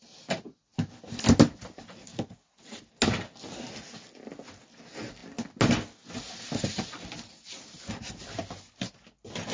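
Cardboard carton and plastic packaging being handled: irregular knocks, scrapes and crinkling rustles as items are taken out of the box.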